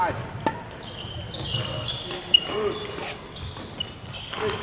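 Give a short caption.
Footsteps and repeated sharp thuds on a wooden sports-hall floor as a player moves about the badminton court, with indistinct voices echoing in the hall.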